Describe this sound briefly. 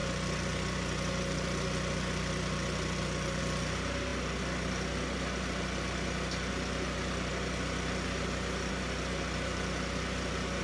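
Miller Bobcat 250 engine-driven welder's gasoline engine running steadily.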